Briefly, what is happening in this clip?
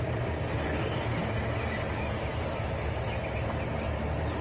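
Steady low rumble of idling heavy diesel machinery, with insects chirping over it.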